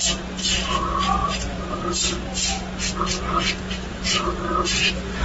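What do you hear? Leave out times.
Double-edge safety razor with a Gillette Ruby blade scraping two days' stubble through the lather: short, crisp strokes that come in quick runs, the razor "singing". A faint steady hum lies underneath.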